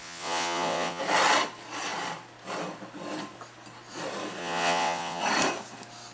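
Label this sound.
bowl scraping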